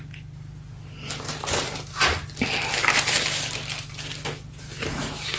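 Plastic packaging crinkling and rustling as it is handled, with a few sharp crackles. It starts about one and a half seconds in and fades near the end.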